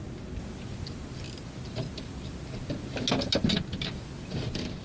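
A fishing rod and reel being handled, with a short clatter of several metallic clicks and rattles a little after three seconds in.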